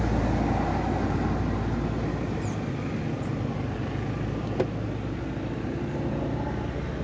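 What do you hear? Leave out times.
Road traffic passing: a continuous rumble of vehicle engines and tyres that swells and fades as vehicles go by.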